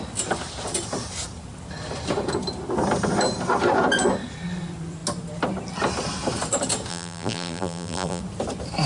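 Socket wrench and metal tools clicking and clinking while a rocker arm is refitted on a GM LS V8's cylinder head. The clicks are scattered, with the sharpest few close together near the end.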